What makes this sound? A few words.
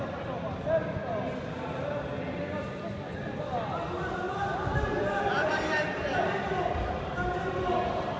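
crowd voices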